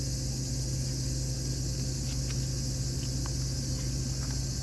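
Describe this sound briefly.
Steady high-pitched chorus of insects chirring, with a few faint clicks over it.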